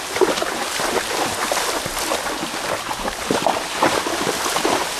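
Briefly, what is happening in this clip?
Mule wading at a walk through a shallow creek, its hooves splashing and sloshing in the water in an irregular run of splashes, a few of them louder.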